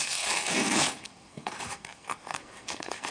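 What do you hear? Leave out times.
Hot Wheels blister-card packaging being torn open by hand: irregular bursts of tearing and crinkling card and plastic.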